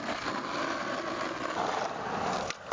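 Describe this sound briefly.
Skateboards rolling on concrete: the steady rumble of the wheels, broken by sharp clacks and knocks from tail pops, boards hitting the ground and landings.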